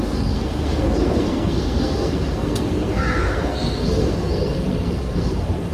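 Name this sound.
bird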